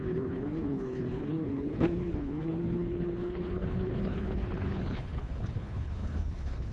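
Can-Am Maverick X3 Turbo side-by-side's turbocharged three-cylinder engine running hard while doing donuts, its pitch rising and falling with the throttle, then holding steady until it fades about four and a half seconds in. Heavy wind and rumble noise on the microphone throughout.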